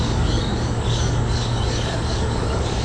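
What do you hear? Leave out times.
Outdoor ambience from high above suburbs: a steady low background rumble with faint, busy chirping of small birds throughout.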